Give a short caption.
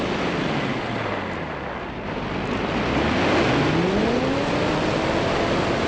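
Electric brushless motor and small propeller of an RC racer plane, heard from an onboard camera over rushing wind. The motor whine dies away as the throttle is cut.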